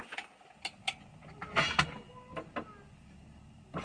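Objects being handled on a workbench: scattered clicks and knocks, with a louder clatter near the end.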